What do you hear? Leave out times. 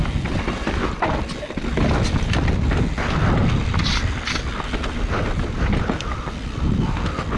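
Mountain bike riding down a rough downhill singletrack: wind on the microphone over tyre noise on dirt, with many short knocks and rattles from the bike over bumps.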